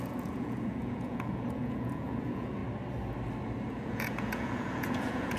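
Steady low engine hum, with a few short faint clicks about four seconds in and again near the end.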